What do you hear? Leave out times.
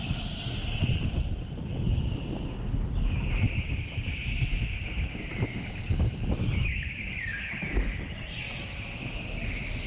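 Electric go-karts running flat out at close quarters: a high-pitched whine that dips and rises several times as they brake and accelerate, over a steady low rumble.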